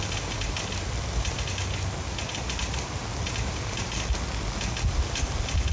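Rain-O-Mat brass ball drive sprinkler running, its water jets hissing with fine, irregular clicking and pattering. A few low thumps come near the end.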